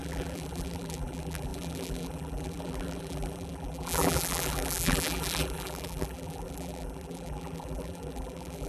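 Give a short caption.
A bow shot at a deer.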